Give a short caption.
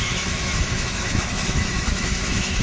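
Road vehicle noise: a dense, uneven low rumble of traffic or a moving vehicle, with a faint steady high tone above it.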